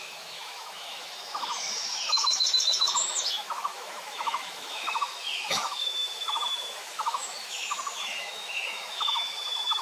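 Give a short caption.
Several wild birds singing and calling, a chorus of short high phrases.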